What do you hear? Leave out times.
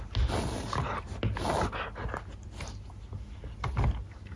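A young bearded collie playing with an ice cube on a rug, breathing in irregular puffs as it noses and paws at it, with a few sharp knocks.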